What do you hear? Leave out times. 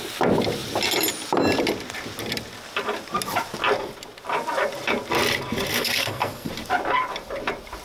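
Hand come-along winch being ratcheted to pull a pickup onto a trailer: irregular runs of sharp pawl clicks and metal clinks, mixed with knocks on the trailer's wooden deck.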